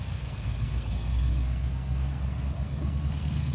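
A low, steady rumble that swells slightly after the first second, with a faint high hiss above it.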